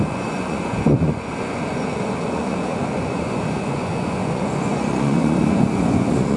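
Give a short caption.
Continuous city road traffic: cars and other vehicles running and passing on the street.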